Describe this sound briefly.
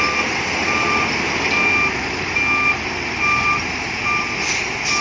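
Heavy diesel engines of a dump truck and an excavator running.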